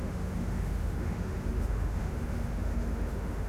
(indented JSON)
{
  "title": "Poses, France - Poses sluice",
  "date": "2016-09-20 09:30:00",
  "description": "Boat going out the sluice. A very funny thing : the boat on the satelitte view is the one recorded ! You can recognize it with the colors, it's the Swiss Sapphire.",
  "latitude": "49.31",
  "longitude": "1.24",
  "altitude": "13",
  "timezone": "Europe/Paris"
}